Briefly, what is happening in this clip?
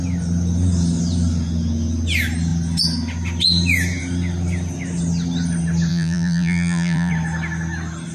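Outdoor birdsong: birds chirping.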